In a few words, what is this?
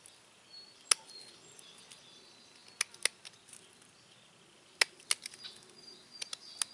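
carving knife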